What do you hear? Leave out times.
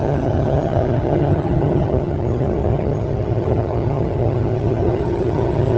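JR 209-series 500-subseries electric commuter train pulling out of a station and gathering speed.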